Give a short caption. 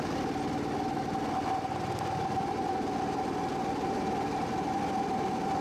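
Aluminium track-maintenance cart running along the rails, its small engine giving a steady drone with a constant whine on top.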